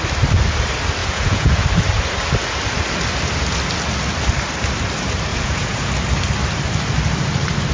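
Heavy rain coming down really hard, a steady hiss of downpour on grass, pavement and a deck.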